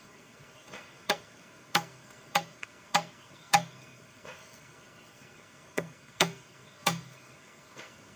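Machete chopping into a bamboo pole: five sharp strikes about two-thirds of a second apart, a pause of about two seconds, then three more.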